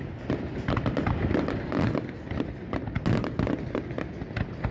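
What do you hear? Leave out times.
Fireworks display: a dense, continuous barrage of shell bursts, bangs and crackle.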